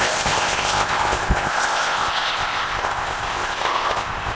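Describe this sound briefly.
Double-deck passenger train with a Re 460 electric locomotive at its rear running away: steady wheel-and-rail noise slowly fading.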